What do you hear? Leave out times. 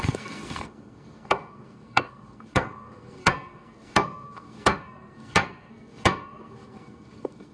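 Hammer blows on a wooden block held against a bronze propeller hub, driving the propeller onto its tapered shaft.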